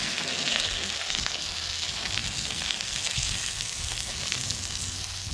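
Prawns frying in bubbling oil in a frying pan: a steady sizzling hiss with small crackles and pops.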